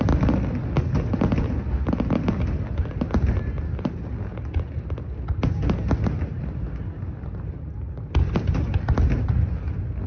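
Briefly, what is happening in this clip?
Fireworks display: many sharp bangs and crackles over a continuous low rumble.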